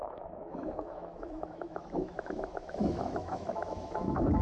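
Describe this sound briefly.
Underwater sound from a camera held below the lake surface as a redear sunfish is released by hand.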